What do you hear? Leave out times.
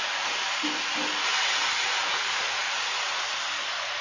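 Sliced onions with curry leaves and green chillies sizzling steadily in oil in a nonstick frying pan as they soften. A wooden spatula stirs them, knocking and scraping against the pan now and then.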